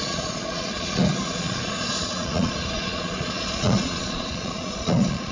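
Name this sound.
steam locomotive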